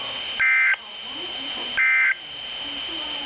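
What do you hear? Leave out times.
Weather alert radio sounding the three short end-of-message data bursts of an Emergency Alert System message.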